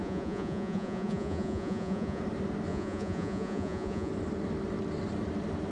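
New Holland combine harvester running steadily under load while cutting and threshing, heard from inside the cab: an even machine drone with a constant hum that does not change.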